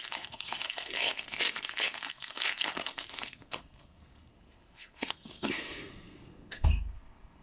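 Foil booster pack wrapper being torn open and crinkled for about three and a half seconds, then a few light clicks of the cards being handled and a single thump near the end.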